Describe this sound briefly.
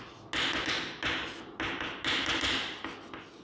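Chalk writing on a chalkboard: irregular sharp taps of the chalk against the board mixed with short scratchy strokes.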